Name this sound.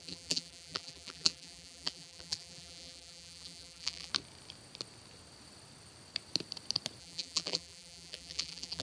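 loom bands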